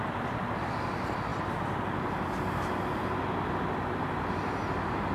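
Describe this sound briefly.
Steady city night ambience: a constant hum of distant traffic, with a faint steady tone running through it.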